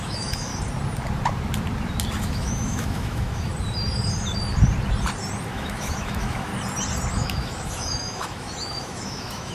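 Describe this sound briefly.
Small birds chirping and twittering in short high notes throughout, over a steady low rumble.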